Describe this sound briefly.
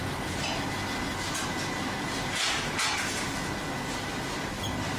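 Wire-stripping machine running: a steady mechanical rumble and hiss with a faint steady whine, broken several times by short, louder hisses.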